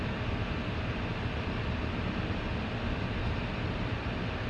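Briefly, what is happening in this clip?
Steady, even hiss of background noise with a faint hum under it, without any distinct sound events.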